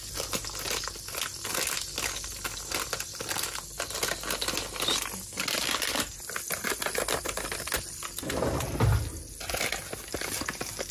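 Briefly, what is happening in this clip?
Hands at work in a kitchen.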